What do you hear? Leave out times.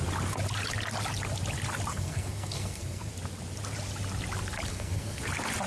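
Shallow muddy water splashing and sloshing as hands grope through a flooded rice paddy and legs wade in it.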